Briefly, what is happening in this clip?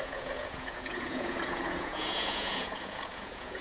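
Scuba regulator breathing heard underwater.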